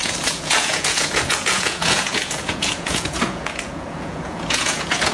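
Pokémon trading cards and their torn foil pack being handled: quick runs of crisp clicks and rustling as the cards are slid and flicked through in the hand, in two spells, the second shortly before the end.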